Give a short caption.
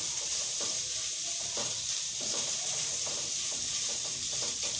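Tripe and onions sizzling as they dry-fry in a pan on a gas burner, with a wooden spoon scraping and knocking against the pan as it is stirred.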